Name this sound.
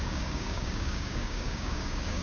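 rushing water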